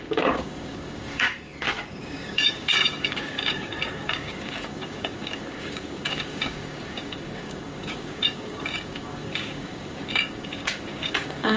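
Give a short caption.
Metal cutlery clinking and scraping against a bowl and plate as mashed boiled egg is scooped and spread onto toast.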